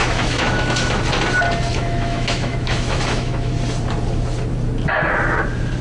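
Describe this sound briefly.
Large paper survey maps being handled and shuffled on a table: scattered rustles and light knocks over a steady low hum.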